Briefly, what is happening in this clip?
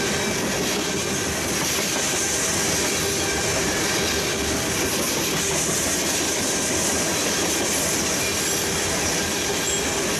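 Loaded crude-oil tank cars of a freight train rolling past: a steady noise of steel wheels on rail, with repeated clicks as wheelsets cross rail joints and a thin high squeal over the top.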